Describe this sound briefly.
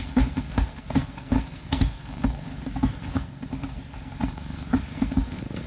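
A cat purring steadily.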